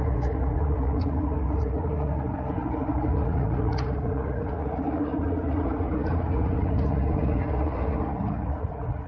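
A motor vehicle running with a steady low rumble and a constant engine drone, with a few faint ticks over it.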